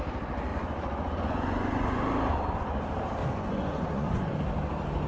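Hero Xpulse 200 BS6 single-cylinder motorcycle engine starting and idling, its note rising briefly about one and a half seconds in before settling to a steady idle.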